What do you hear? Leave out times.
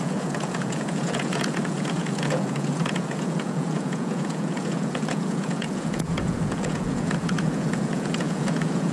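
Steady rain falling during a thunderstorm, with many sharp drip clicks.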